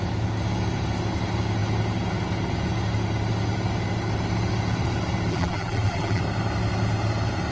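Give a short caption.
Heavy diesel engines of a tracked horizontal wood grinder and an excavator running steadily.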